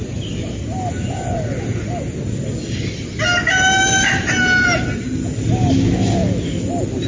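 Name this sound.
rooster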